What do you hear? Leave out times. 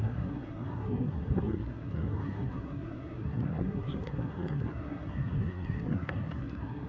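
Crawler crane's diesel engine running as it hoists a precast concrete bridge girder, with wind gusting on the microphone and indistinct voices.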